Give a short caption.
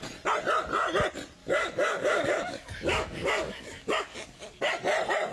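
Dogs barking aggressively at their reflection in a mirror.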